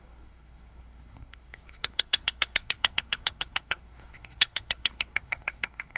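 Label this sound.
cockatiel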